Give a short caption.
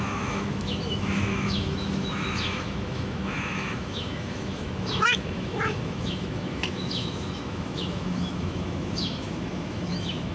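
A cat meowing: several short mews spread out over the stretch, two of them louder than the rest.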